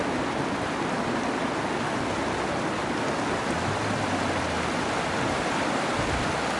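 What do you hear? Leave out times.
Shallow, fast mountain river rushing steadily over a stony bed.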